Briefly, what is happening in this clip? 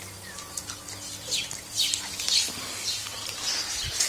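A dog taking a piece of dried date from a hand and eating it.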